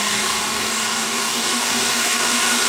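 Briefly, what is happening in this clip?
KitchenAid Artisan stand mixer whipping cream, its motor running with a steady hum that rises slightly in pitch as the speed is turned up gradually.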